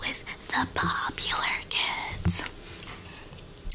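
A girl whispering close to the microphone, with a quieter pause near the end and a short click just before the end.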